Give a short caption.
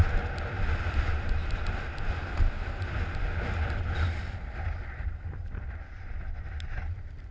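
Skis hissing and scraping over snow with wind rushing over a head-mounted action camera.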